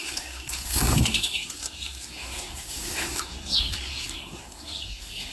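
A female greenfinch's wings flap briefly about half a second in as she flies from the hand, followed by a few short, high bird chirps.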